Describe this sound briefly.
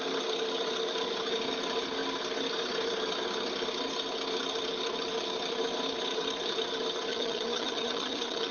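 Gem-faceting machine running: its motor and spinning lap give a constant, steady hum.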